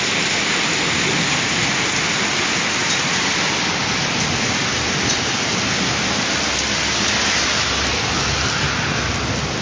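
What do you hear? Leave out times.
Hailstorm with heavy rain pelting down: a dense, steady hiss with scattered sharp ticks of hailstones striking.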